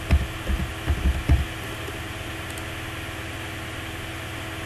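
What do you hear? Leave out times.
Computer keyboard typing.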